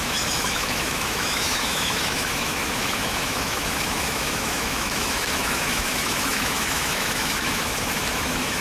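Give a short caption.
Shallow stream water running over gravel, with scattered splashing from a crowded school of spawning ayu at the surface.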